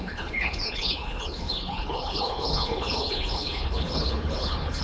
sunday afternoon street ambience, recorded from the balcony of Babica house